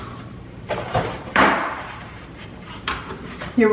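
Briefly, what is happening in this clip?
Kitchen handling sounds as eggs are taken from a carton and set into a plastic electric egg cooker: scattered light clicks and knocks.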